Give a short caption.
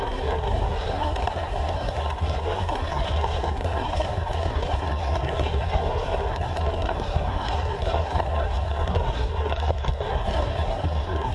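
Steady wind rumble and road noise on the microphone of a handlebar-mounted camera as a road bike climbs at riding speed.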